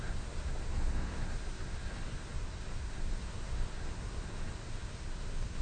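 A loud, steady hiss, with a few soft low knocks about half a second in.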